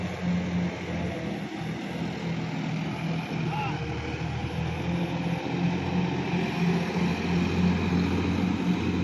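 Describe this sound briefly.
Sonalika DI 50 RX tractor's diesel engine running steadily under load, pulling a rotary implement through wet paddy-field mud.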